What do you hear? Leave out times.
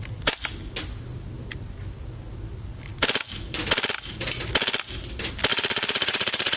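KSC MP9 gas-blowback airsoft submachine gun firing: single sharp shots with the bolt cycling, spaced irregularly and coming faster as it goes on.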